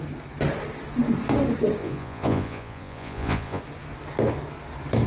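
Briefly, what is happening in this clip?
Puff puff dough balls deep-frying in a pan of oil with a faint, steady sizzle. Scattered sharp clicks and knocks come from a slotted spoon tapping the pan as the balls are turned.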